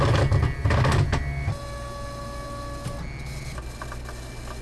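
Trinus 3D printer's stepper motors rattling and buzzing for about the first second and a half as the print head jerks, then a steady, quieter electrical whine that shifts pitch a little past halfway. These are weird noises the owner puts down to a power or misalignment fault he cannot pin down.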